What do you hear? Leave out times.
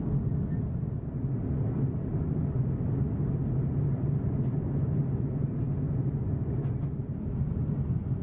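Steady drone of an Airbus A340-600's economy cabin in cruise, the low hum of its four Rolls-Royce Trent 500 engines and the rush of airflow past the fuselage, even and unbroken.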